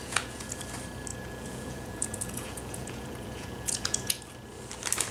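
Chocolate-covered corn flakes being bitten and chewed: scattered small crisp crunches that come in a few short clusters, the last and densest near the end.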